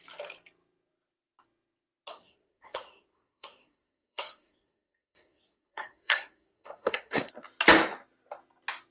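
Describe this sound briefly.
Kitchen knife cutting a green bell pepper on a wooden cutting board.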